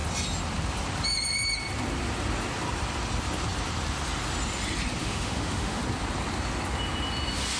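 Steady rushing noise of heavy rain and running water with road traffic on wet streets. A short high-pitched squeal comes about a second in, and the hiss grows brighter about three-quarters of the way through.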